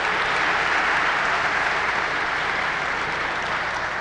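Audience applauding, a steady, fairly faint patter of clapping that tapers off near the end.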